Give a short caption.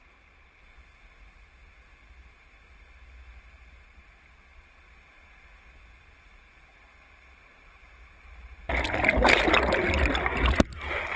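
Muffled underwater rumble heard through a GoPro's waterproof housing as it hangs on a drop line in deep water. Late on it turns suddenly into a loud rush of splashing water and wind as the camera is pulled out through the surface.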